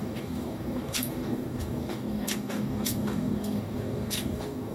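A person chewing crisp fried food with the mouth close to the microphone, giving a few sharp crunches and clicks spread out over a few seconds, over a steady low hum.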